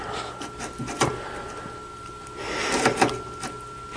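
A hamster nibbling a cucumber through wire cage bars: scattered small crunches and clicks, busiest around three seconds in, over a faint steady high tone.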